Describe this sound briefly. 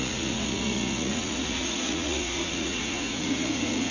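Corded electric metal shear running steadily as it cuts along a thin sheet of metal, a continuous motor whine with hiss.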